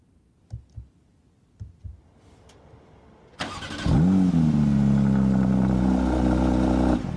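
Steering-wheel shift paddles clicking in pairs, about once a second. Halfway through, the Porsche 911 GT3's naturally aspirated 4.0-litre flat-six starts with a rev flare and settles into a steady idle, which cuts off shortly before the end.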